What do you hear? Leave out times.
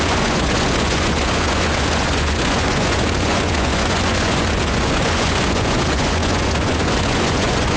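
Legal Eagle ultralight's engine and propeller running steadily in flight: a very loud, unbroken low drone buried in heavy wind rush on the microphone.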